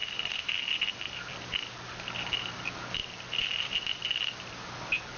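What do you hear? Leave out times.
Small metal bell on a cat's fluffy toy jingling in short, irregular bursts as a cat kicks and bats it. A faint steady hum lies underneath.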